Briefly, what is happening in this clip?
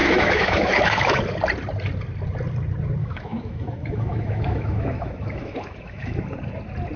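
Sea water washing in and trickling off among lava rocks, swelling and ebbing in several surges, with a few scattered clicks.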